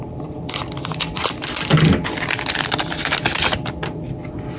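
Foil trading cards being handled by hand: a soft, irregular run of clicks and paper scrapes as cards are slid apart, flicked through and laid down on a playmat.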